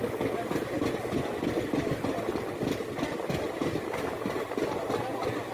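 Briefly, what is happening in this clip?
Passenger train coach running at speed, its wheels clattering over rail joints and points with a continuous rumble, heard from the coach's open doorway.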